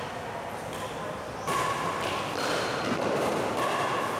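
Badminton rally: rackets striking the shuttlecock and players' feet on the court, a few sharp hits under a second apart beginning about one and a half seconds in, each ringing on in the hall's echo.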